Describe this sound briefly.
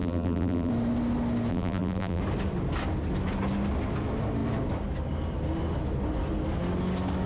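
Rally car engine under hard load, heard inside the cabin, its revs climbing and dropping several times with gear changes and lifts.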